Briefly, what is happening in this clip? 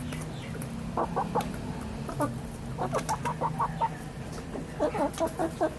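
Chickens clucking while feeding.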